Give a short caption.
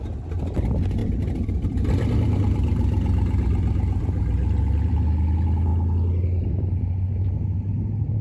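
Low-speed V8 sports-car engines rumbling as they drive past.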